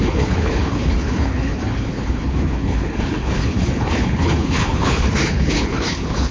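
Freight train boxcars rolling past at close range: a steady rumble of steel wheels on the rails, with a run of quick, regular wheel clacks from about three and a half seconds in.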